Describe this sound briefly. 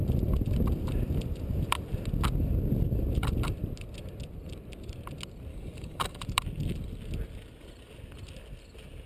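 Cyclocross bike ridden over bumpy grass: a rough rumble from the tyres and the wind on the microphone, with sharp clicks and rattles from the bike as it goes over bumps.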